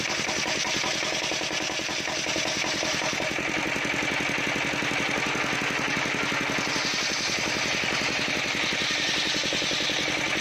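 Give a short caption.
Large homemade circular saw bench running steadily with a rapid knocking rhythm from its drive while ripping teak planks.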